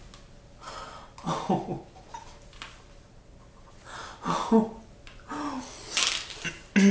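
Several short wordless vocal sounds from a man, with breaths between them. The loudest comes near the end.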